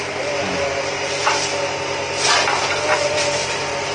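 Metal wire fan guard being handled and its clasp worked, with a sharp click about one and a half seconds in, a scraping rattle about halfway, and a couple of lighter clicks after it.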